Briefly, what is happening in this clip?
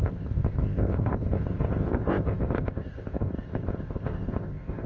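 Wind buffeting the phone's microphone, a loud gusty rumble with many short thumps throughout.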